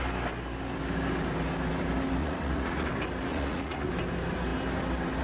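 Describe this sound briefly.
Volvo crawler excavator's diesel engine running steadily under working load as the machine handles tree stumps and brush.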